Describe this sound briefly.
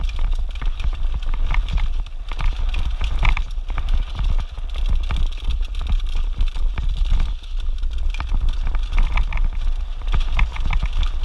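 Mountain bike riding fast down a rocky dirt trail: tyres crunching over gravel and stones, with dense, irregular clattering and rattling from the bike, over a constant low rumble.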